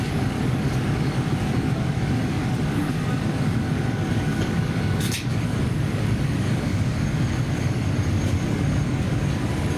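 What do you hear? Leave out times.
Cabin noise of a Boeing 787-10 airliner taxiing.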